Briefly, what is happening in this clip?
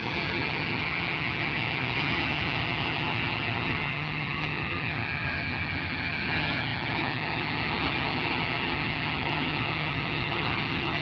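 Massey Ferguson 246 DynaTrack tractor's diesel engine running steadily while it pulls a rotavator through a wet paddy field. The engine note shifts slightly a few times.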